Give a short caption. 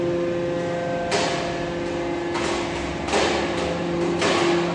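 Hydraulic door-plate embossing press's power unit running with a steady hum made of several tones, whose mix shifts as the press works through its cycle.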